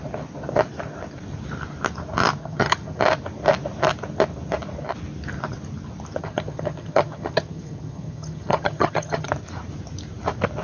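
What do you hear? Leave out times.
A person biting and chewing chalk in a wet clay paste, eaten by the spoonful: irregular sharp crunches and clicks, some in quick runs, over softer wet chewing.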